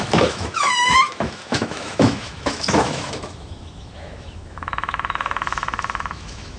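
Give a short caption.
Knocks and thuds of furniture doors and drawers being handled.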